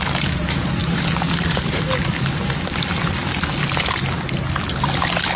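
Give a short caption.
Hands crumbling and squeezing soft charcoal pieces in a metal basin of water.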